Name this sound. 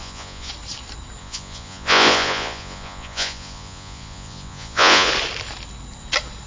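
shovel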